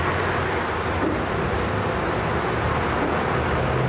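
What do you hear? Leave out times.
Tram running along its track, heard from inside: steady rolling noise of steel wheels on rail with a low hum from the drive.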